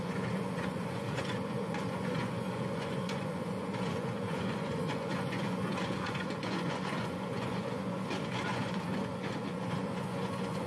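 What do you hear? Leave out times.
Hyundai 220LC crawler excavator's diesel engine running steadily under load as its bucket digs into a rocky earth bank, with frequent sharp knocks and clatter of rock and soil throughout.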